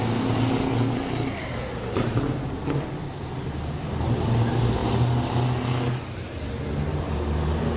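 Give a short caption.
Heavy trucks driving past one after another, among them Scanias with open exhaust pipes. Their diesel engines make a loud, steady low drone that changes in pitch and character as each truck goes by.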